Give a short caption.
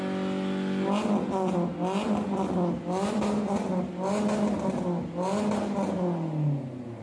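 Daihatsu Terios engine running through a newly fitted header and SVG resonator exhaust. It idles steadily.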